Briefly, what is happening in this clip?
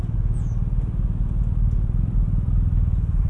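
A vehicle engine runs with a steady low rumble throughout.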